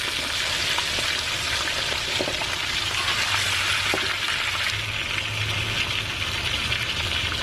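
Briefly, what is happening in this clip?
Raw chicken pieces frying in hot oil in a wok.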